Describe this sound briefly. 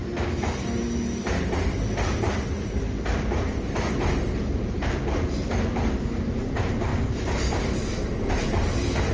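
Freight train wagons rolling past a station platform: a steady loud rumble with repeated clickety-clack of the wheels over the rail joints.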